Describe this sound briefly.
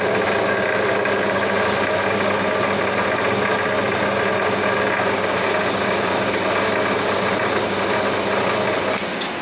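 Electric scrap-wire stripping machine with a 1 HP motor running, a steady motor hum with a rattling mechanical texture.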